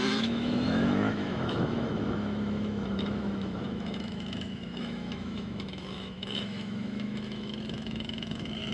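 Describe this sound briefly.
Dirt bike engine running steadily, heard from on board, revving up with rising pitch a few times.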